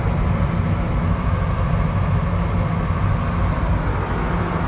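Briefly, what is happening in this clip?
Loader's diesel engine running steadily, heard from inside the cab, with a steady hum and whine.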